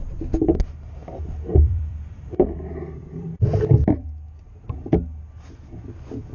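Irregular knocks and thumps of a camera and its bicycle-handlebar mount being handled and moved, about eight bumps over several seconds with the sharpest near the middle.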